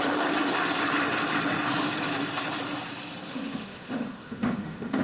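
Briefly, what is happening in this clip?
Zurn wall-mounted toilet flushing.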